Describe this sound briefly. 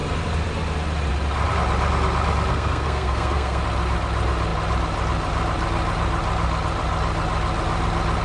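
A heavy truck engine idling steadily.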